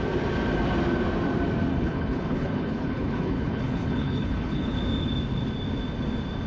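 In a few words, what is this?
train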